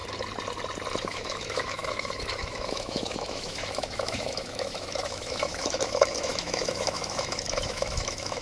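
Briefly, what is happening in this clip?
Water trickling and running steadily through the PVC pipe channels of a hydroponic lettuce system.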